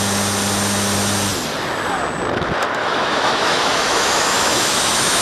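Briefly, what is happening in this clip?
Model glider's nose motor and propeller running with a steady hum that drops slightly in pitch.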